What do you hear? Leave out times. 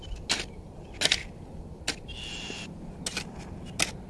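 A hoe chopping into dry, stony tilled soil to dig planting holes.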